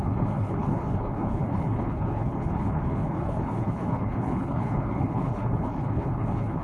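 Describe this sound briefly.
Steady roar of an Airbus A330-300's Rolls-Royce Trent 700 turbofan engines and the rushing airflow of flight, heard inside the cabin from a window seat over the wing.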